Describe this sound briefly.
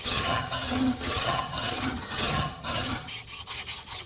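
Sandpaper rubbed rapidly back and forth over the rusty steel blade of an old drawknife, in long runs of quick strokes broken by a short pause with a few knocks.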